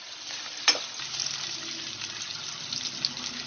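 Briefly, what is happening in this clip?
Sliced onions, green chillies and whole spices sizzling in hot oil and ghee in a nonstick wok while being stirred with a spoon.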